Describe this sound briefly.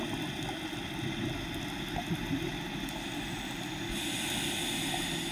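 Scuba diver breathing through a regulator underwater.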